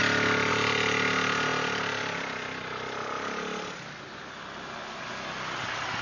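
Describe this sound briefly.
A motor vehicle passing by.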